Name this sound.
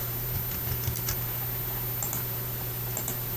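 computer mouse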